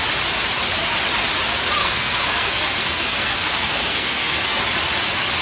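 Shallow stream water running over a flooded forest path, a steady even rushing noise.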